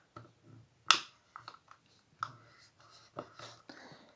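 Scattered small clicks and taps from handcrafting: card paper being pressed and shifted on a cutting mat and a plastic glue tape runner being handled, the loudest click about a second in.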